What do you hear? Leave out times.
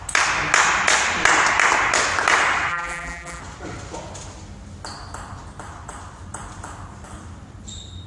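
Table tennis rally.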